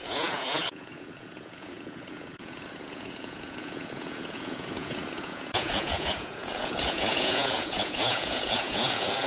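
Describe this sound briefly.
Long-bar gasoline chainsaw ripping lengthwise through a thick hardwood slab, running hard under load with its engine pitch wavering. Loud stretches of cutting alternate with quieter stretches.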